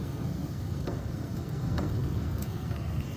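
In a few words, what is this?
dripping water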